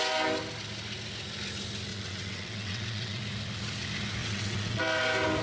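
Diesel freight locomotive horn sounding a steady multi-tone blast that stops about half a second in, then a second blast starting near the end. Underneath runs the steady low rumble of the passing freight train.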